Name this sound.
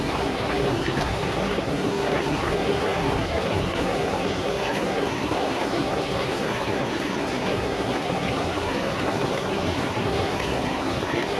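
stream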